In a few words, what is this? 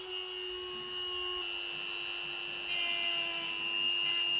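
power tool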